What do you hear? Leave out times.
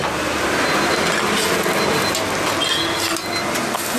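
Egg pancakes sizzling on a hot flat griddle, with a metal spatula and tongs scraping across the griddle plate. A few sharp metal taps are spread through it.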